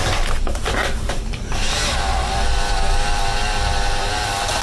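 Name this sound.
camera motor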